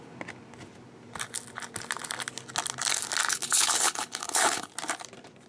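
Trading-card pack wrapper crinkling and tearing as hockey cards are handled, loudest about three to five seconds in.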